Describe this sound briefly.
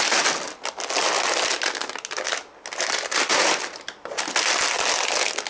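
Clear plastic bags of model-kit parts crinkling as hands handle them.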